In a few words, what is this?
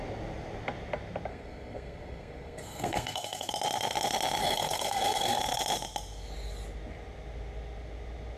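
MIG welder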